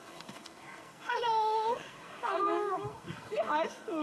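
A girl's high-pitched voice making three wordless sounds: a held note about a second in, a wavering one in the middle, and a short rising and falling squeak near the end.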